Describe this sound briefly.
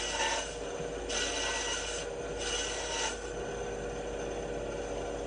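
Benchtop band saw running steadily.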